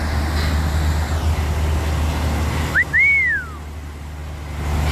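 Heavy multi-axle diesel truck's engine running with a steady low drone. About two and a half seconds in comes a short whistle that rises and then falls in pitch.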